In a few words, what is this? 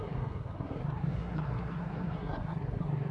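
motorcycle engine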